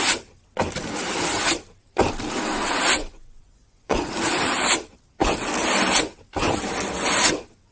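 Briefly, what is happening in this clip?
Broom sweeping.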